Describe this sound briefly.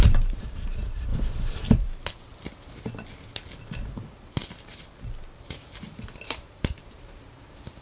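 Hands crushing and crumbling blocks of reformed gym chalk in a ceramic bowl: dry crunching and crackling with scattered sharp clicks.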